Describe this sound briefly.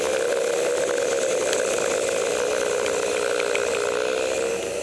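Onboard sound of a two-stroke racing kart engine at race pace, its pitch sinking as it slows for corners and climbing again on the straights.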